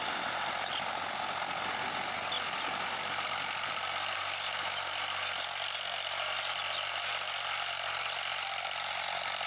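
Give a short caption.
New Holland TT55 tractor's diesel engine running steadily while pulling a tined cultivator through the soil.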